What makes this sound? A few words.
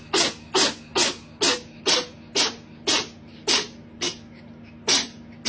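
cat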